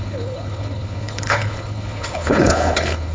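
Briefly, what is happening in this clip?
Sharp metal clicks of exhaust-hanger pliers working the rubber exhaust hangers under a BMW E92 M3.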